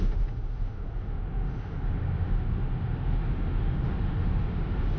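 Ski-Doo Renegade Backcountry 600 E-TEC two-stroke twin snowmobile engine running steadily under way on the trail, mixed with the noise of the track and the wind.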